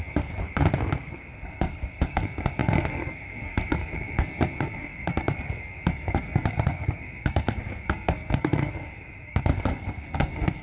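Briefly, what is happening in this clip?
Fireworks finale: a rapid barrage of aerial shells bursting.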